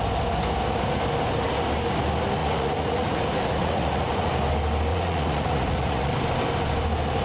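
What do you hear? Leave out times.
Scania L94UB single-decker bus's rear-mounted diesel engine running as the bus drives, heard from inside the passenger saloon as a steady low hum.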